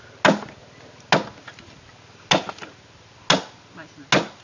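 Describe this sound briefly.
A hatchet chopping into a green bamboo tube, cutting an opening along its side.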